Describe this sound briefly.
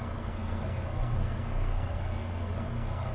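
Screwdriver turning out the motor-bracket screws inside a UHER 4000 L portable tape recorder: a few faint scattered clicks of metal on metal.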